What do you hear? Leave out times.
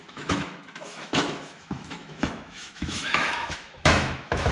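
Irregular metal clunks and knocks.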